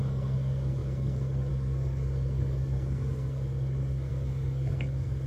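A sailing yacht's engine running steadily as the boat motors along, a constant low drone.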